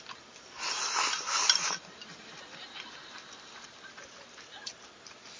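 Chopsticks scraping and clicking against a ceramic bowl for about a second, followed by scattered light clicks of tableware.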